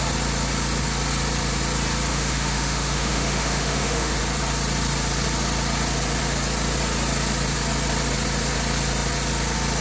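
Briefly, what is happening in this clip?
Gas-engine pressure washer running steadily under load, with the hiss of the high-pressure water spray striking vinyl siding.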